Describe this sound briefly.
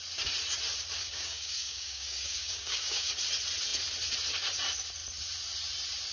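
Compressed air blown through a two-stroke outboard carburetor's passages to clear out the brake cleaner.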